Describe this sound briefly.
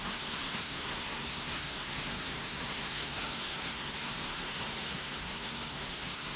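Waterfall, water falling in a steady, unbroken rush.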